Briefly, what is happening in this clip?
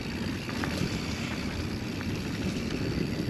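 Mountain bike descending a fast dirt singletrack: knobby tyres rolling over dirt and pine needles with a steady rush, and the bike rattling and knocking over bumps, with wind noise on the microphone.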